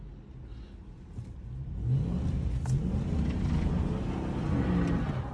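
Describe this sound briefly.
Dodge Ram 1500's 5.7-litre Hemi V8, heard from inside the cab, revving in surges as the truck slides on snow.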